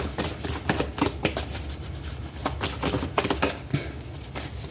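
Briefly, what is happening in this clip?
Tarot deck being shuffled by hand, a rapid run of soft card flicks and taps.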